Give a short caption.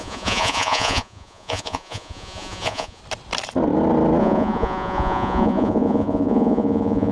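Husqvarna enduro motorcycle engine revving up and down over rough ground.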